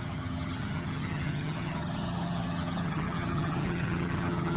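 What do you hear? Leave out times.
Tractor engine running flat out under a heavy pulling load, a loud, steady, deep drone.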